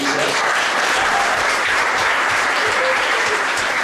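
Congregation applauding, many hands clapping steadily together.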